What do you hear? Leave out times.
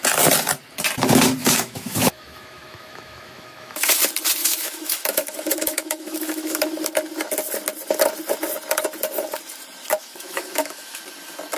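Handling sounds of hard plastic storage organisers and cardboard parcels: sharp clicks, taps and clatters as pieces are set down, turned and fitted together, in clusters with short pauses.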